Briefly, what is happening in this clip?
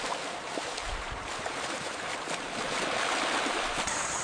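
Shallow stream water rushing and splashing.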